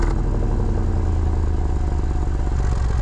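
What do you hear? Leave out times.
Jaguar F-Pace SVR's supercharged 5.0-litre V8 heard at its stock quad exhaust tips, blipped repeatedly in short revs that rise and fall back to idle.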